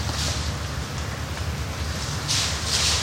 Negast forest, Scheune, Rügen - Deer in the woods
Shy deer is approaching the microphone, but then alerted, mostly very quiet recording BUT 0db peak at 25 - 40sec - BE AWARE
Overnightrecording with Zoom F4 - diy SASS with 2 PUI5024 omni condenser mics